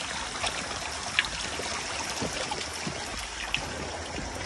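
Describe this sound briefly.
A small stream running steadily, with scattered light footsteps and twig snaps on a dirt trail.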